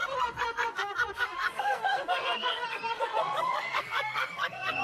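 Young children laughing and giggling in quick repeated bursts, several high voices overlapping.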